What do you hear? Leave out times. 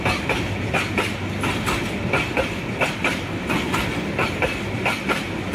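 Bangladesh Railway intercity passenger coaches rolling past at speed, their wheels clacking over the rail joints in a steady, fast rhythm over a continuous rolling rumble.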